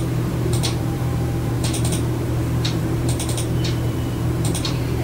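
Computer keyboard keys being pressed, single and quick runs of clicks in about six short groups, over a steady low electrical hum.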